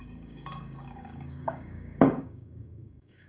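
Water poured from a tall glass into a stemless wine glass holding a spoonful of powdered collagen drink: a steady pour of about two seconds, then one sharp clink of glass.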